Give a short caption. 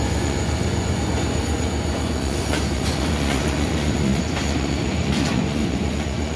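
Diesel freight train passing close by: a loud steady engine drone and the rumble of wagons rolling past.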